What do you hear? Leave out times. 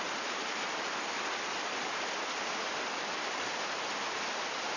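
Whitewater rapid and falls: the steady, loud rush of a river pouring over and through rocks.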